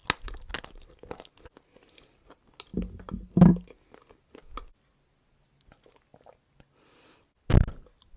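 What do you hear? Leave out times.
Close-up chewing and crunching of a mouthful of white chalky clay, with irregular gritty crunches and clicks.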